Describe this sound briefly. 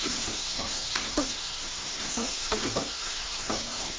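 Rice noodles, bean sprouts and garlic chives sizzling in a hot nonstick wok.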